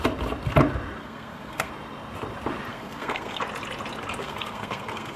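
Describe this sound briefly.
A small plastic bottle being handled, with liquid inside.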